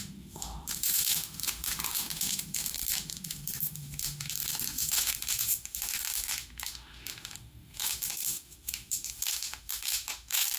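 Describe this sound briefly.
Foil booster-pack wrapper crinkling and being torn open.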